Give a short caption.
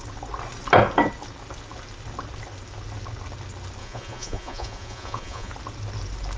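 Flour-dredged chicken thighs frying in shallow oil in a pan: a steady bubbling sizzle that grows livelier as the oil comes up to heat.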